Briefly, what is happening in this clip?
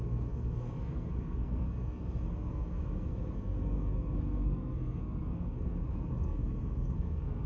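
Car driving on an open road, heard from inside the cabin: a steady low engine and road rumble.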